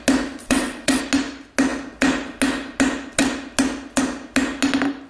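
Hand hammer striking a red-hot steel bar on an anvil, about two and a half blows a second, each blow followed by a short ringing note from the anvil. A couple of quicker, lighter taps come near the end. These are finishing blows, tidying up the flattened end of the bar.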